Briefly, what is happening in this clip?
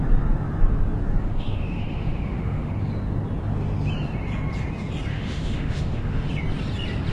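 Wild birds calling over steady outdoor background noise.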